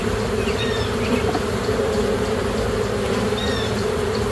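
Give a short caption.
Honeybees buzzing in a steady drone around an opened hive.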